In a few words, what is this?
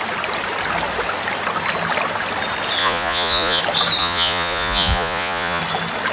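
stream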